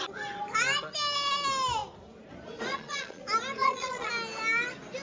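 A young child's high-pitched voice calling out in two long, drawn-out cries whose pitch bends and falls, over other voices in the room.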